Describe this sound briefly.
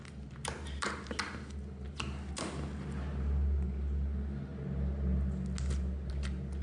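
Gold glitter slime being squeezed, folded and stretched by hand, giving sharp, irregular clicks and pops in quick clusters, with soft squishing in between.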